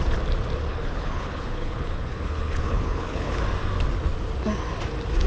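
Riding an electric kick scooter along an asphalt street: a steady low rumble of wheels on the road, with wind buffeting the microphone.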